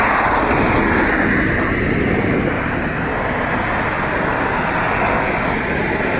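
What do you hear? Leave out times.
Road traffic on a city street: cars passing one after another.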